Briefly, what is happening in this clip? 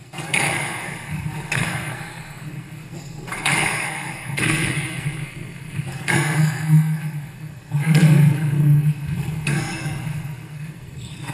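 Squash rally.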